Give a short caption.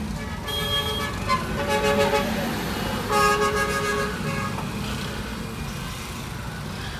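Congested street traffic heard from inside a car: a steady engine and road rumble.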